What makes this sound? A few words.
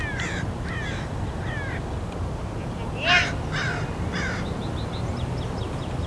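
crow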